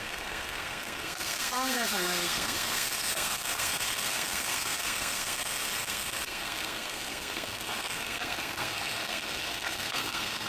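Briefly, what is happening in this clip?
Food frying in a hot pan.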